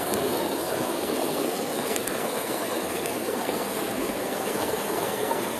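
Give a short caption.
Shallow river running over rocks: a steady rush of flowing water, with a couple of faint clicks.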